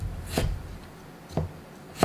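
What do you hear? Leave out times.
Kitchen knife chopping vegetables on a plastic cutting board: a few separate strokes through garlic chives.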